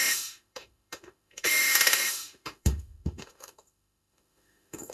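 Electric screwdriver motor whirring in two short bursts about two seconds apart while backing out a screw, followed by a knock and a few faint handling clicks.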